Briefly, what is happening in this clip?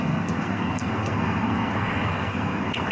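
A dog's claws clicking on a concrete floor: a few faint clicks.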